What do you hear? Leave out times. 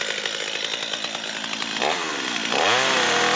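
Stihl MS 250 two-stroke chainsaw cutting small eastern red cedar trees, its engine revving up and down several times under the cut.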